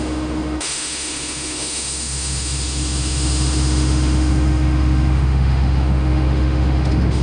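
Compressed air hisses out sharply about a second in as the pull handle of a Hendrickson air-operated sliding-axle pin release is worked, fading over a few seconds. Underneath, a truck's diesel engine idles with a low drone that swells midway and drops near the end.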